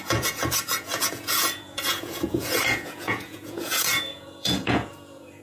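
Scraping, rubbing and light clicks against a round baking pan as a baked pie is loosened and worked out of it, with one sharp knock near the end.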